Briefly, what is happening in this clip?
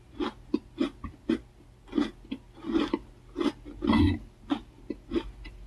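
Close-miked mouth chewing a soft blueberry-topped waffle.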